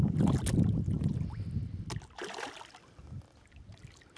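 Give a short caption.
Hardhead sea catfish splashing and slurping at the water's surface as they strike at floating bread.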